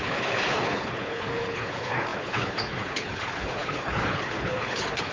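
Container wagons of a freight train rolling past, a steady rumble with irregular clicks and knocks from the wheels on the rail.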